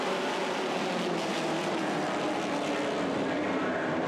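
A pack of dirt-track stock race trucks running hard together just after the green flag: a loud, steady blend of many engines at racing speed.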